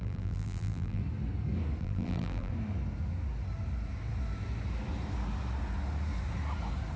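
Cars and trucks driving past on the road, a steady low engine and road rumble.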